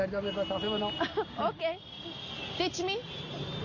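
People talking, with street noise in the background.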